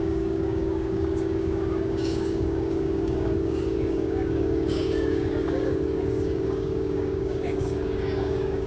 ArtCenter South Florida Studios, South Beach, Miami Beach, FL, USA - The Sunken Hum Broadcast 3 - Listening Gallery at ArtCenter South Florida Studios
As I walked towards the corner of Lincoln Ave and some little alley, I noticed a constant slightly pulsing drone covering the street. It turned out to be "The Listening Gallery" at the ArtCenter South Florida Studios. People just constantly stream by the sounds. The piece playing is "RADIANCE 2 by Armando Rodriguez."
Recorded on a Zoom H4 with a hot pink windsock as my friend stood a few feet away looking very embarrased and trying to pretend she wasn't with me.